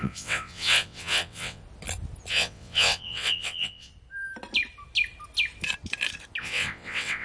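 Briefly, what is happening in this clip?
Hand-turned stone grinder, a cylindrical stone pestle worked in a stone basin, grinding wet green masala with a dense run of irregular scraping and clicking strokes. Small birds chirp repeatedly in short falling notes over it.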